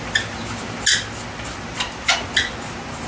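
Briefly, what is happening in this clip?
A handful of sharp, irregular clicks and taps of parts being handled in a car's engine bay.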